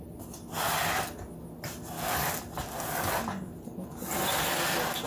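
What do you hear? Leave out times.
Disposable aluminium foil roasting pan crinkling as a raw turkey is shifted and turned in it by hand, in three bursts of rustling.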